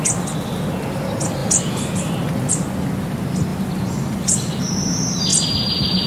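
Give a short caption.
Bird chirps in a repeating loop.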